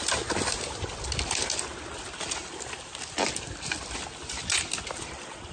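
Water splashing in short, irregular sharp bursts, about six over a few seconds, against a faint outdoor background.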